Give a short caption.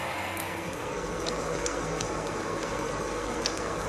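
Breaded potato cheese balls deep-frying in hot oil.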